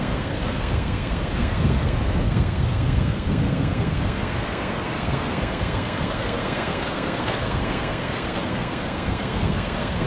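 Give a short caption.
Ocean waves breaking and washing in over shoreline rocks, a continuous rush of surf that swells now and then. Wind on the microphone adds a low, uneven rumble.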